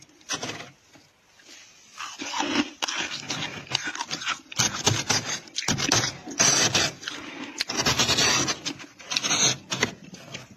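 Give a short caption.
Close-up crunching of ice being chewed, with crisp clicks.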